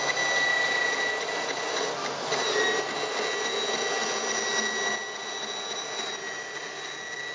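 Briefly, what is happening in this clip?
Forrest Model 204 vertical bandsaw, its one-inch, 3-tooth-per-inch hook-tooth blade running at 3,000 feet per minute, cutting through a roll of polypropylene film wound on a hard cardboard core.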